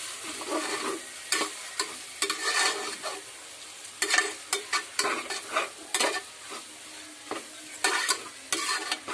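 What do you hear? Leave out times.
A spoon stirring ground tomato and fried onions in a metal pot, scraping and knocking against the pot in quick, irregular strokes, over a light sizzle of the masala frying.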